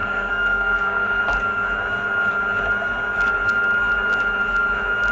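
Stand mixer motor running steadily with a high whine, driving a rotary slicer attachment that is cutting pears into even slices, with light clicks now and then.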